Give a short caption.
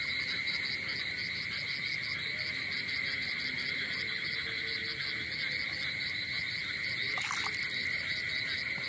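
Dense chorus of frogs calling in rain-flooded grass, a steady, fast-pulsing trill of many voices.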